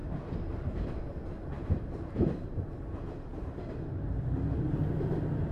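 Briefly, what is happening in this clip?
Onboard running sound of a JR East KiHa 110 series diesel railcar, its DMF14HZA diesel engine and its wheels clicking over rail joints.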